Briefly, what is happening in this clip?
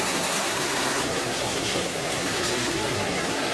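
Freight train cars rolling past close by: a steady rumble of steel wheels on rail with clickety-clack as the wheels cross rail joints.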